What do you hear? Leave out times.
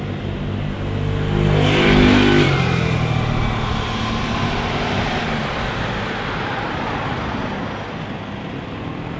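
Street traffic.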